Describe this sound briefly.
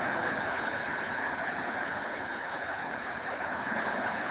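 Indian Railways LHB passenger coaches passing at speed: a steady rush of wheels on rail.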